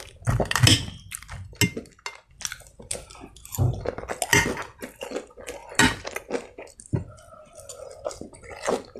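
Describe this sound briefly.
Close-up chewing of breaded fish triangles, with a fork clicking and scraping against the plate as pieces are cut off; three sharp clicks stand out.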